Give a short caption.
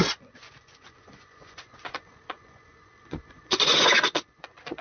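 Cordless drill driving screws into a cedar board to hold it down, in three short bursts.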